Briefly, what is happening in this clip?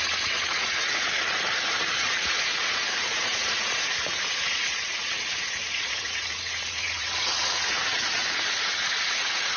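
Fish steaks shallow-frying in hot oil in a metal pan.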